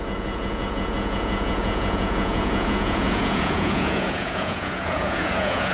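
Class 180 Adelante diesel multiple unit passing through the station at speed: a rushing run of engine and wheel noise that grows louder as it nears, with a high hiss coming in about three and a half seconds in.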